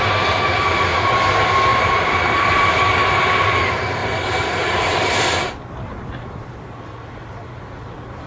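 Antonov An-124's Progress D-18T turbofan engines running on the ground: a loud steady jet noise with a high whine. About five seconds in it cuts off abruptly to a much quieter low hum.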